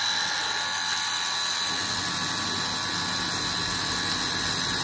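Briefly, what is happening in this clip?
Machinery of a puffed-snack extrusion line running: a snack extruder, dryer and flavouring drum with its conveyor.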